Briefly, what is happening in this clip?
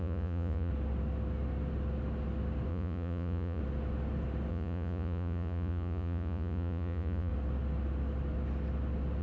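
Airbus A320-214 cabin noise in cruise: an unchanging low drone of airflow and CFM56 engines, with a faint steady hum above it.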